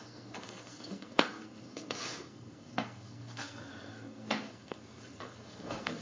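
A shopping bag rustling in irregular bursts as it is handled and carried, with a sharp knock about a second in, over a low steady hum.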